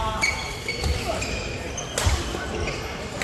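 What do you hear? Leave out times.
Badminton play in a large hall: repeated sharp hits of rackets on the shuttlecock and thudding footsteps on the wooden court floor, with voices in the background and the hall reverberating.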